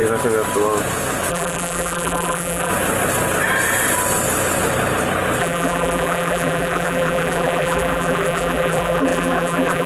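A steady engine hum, like an idling vehicle, runs under the whole clip, with a short burst of a person's voice in the first second.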